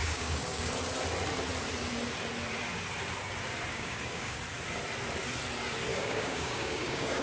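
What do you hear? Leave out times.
Märklin Z scale model train running on the layout track.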